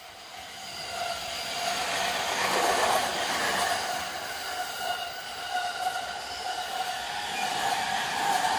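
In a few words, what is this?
train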